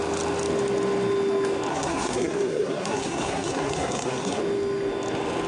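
Vacuum cleaner running with a steady whine, its nozzle rattling and scraping over a wooden floor with many short clicks.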